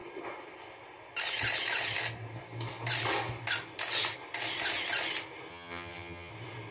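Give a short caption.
Handling noise from a phone being moved around.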